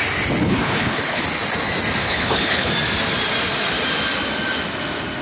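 The four jet engines of the Boeing 747 Shuttle Carrier Aircraft, with Space Shuttle Discovery mounted on top, passing low overhead. A loud jet rumble carries whining tones that fall in pitch as the aircraft goes by, easing off near the end.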